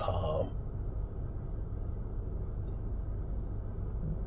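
Low steady background hum with no speech, after a brief short voice sound right at the start.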